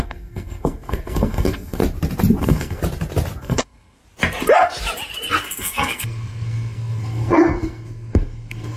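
A dog barking twice, two loud sharp barks that drop in pitch, about four and a half and seven and a half seconds in. Before them, a run of quick scuffling and clicking.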